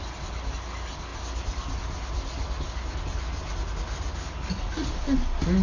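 Fingertips rubbing over drawing paper, blending a grey drawing, a soft steady friction sound. Near the end a person's voice hums one held note.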